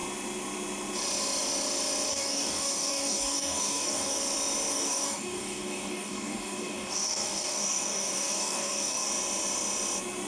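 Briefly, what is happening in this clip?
Small Hercus PC200 CNC lathe running.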